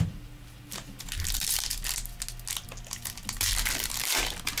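A 2022 Panini Certified Football card pack's foil wrapper being torn open and crinkled, with two sharp rips near the end.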